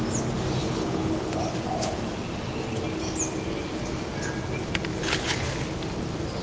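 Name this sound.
ambient noise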